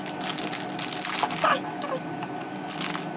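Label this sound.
candy packaging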